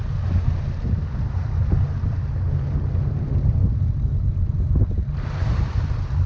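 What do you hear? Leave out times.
A boat's engine running with a steady low rumble, under wind on the microphone and water splashing against the hull. A hooked tuna thrashing at the surface beside the boat churns the water.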